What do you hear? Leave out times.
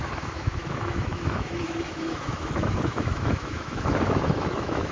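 Road noise from a vehicle travelling along a road: a steady engine and tyre rumble with a couple of louder swells.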